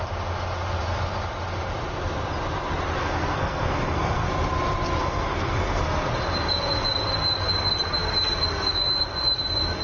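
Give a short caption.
Inside the cab of a 1977 Volvo F88 lorry on the move: its diesel engine running with road noise, the engine note dipping and rising several times.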